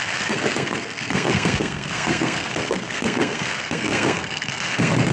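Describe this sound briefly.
Aerial fireworks display at full intensity: shell bursts bang in quick, overlapping succession, over a continuous crackle.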